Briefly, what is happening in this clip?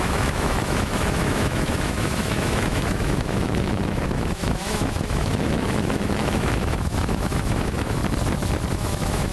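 Hexacopter's electric motors and propellers running steadily during a descent, heard through a camera mounted on the craft, with wind buffeting the microphone.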